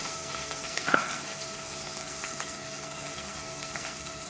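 Leftover burger grease steadily sizzling and crackling in a hot cast iron skillet, with a single sharp clink about a second in.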